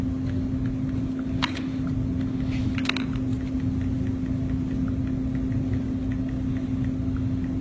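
Small light clicks of plastic nail tips being handled and tried against fingernails, a few of them sharper about one and a half and three seconds in, over a steady low hum.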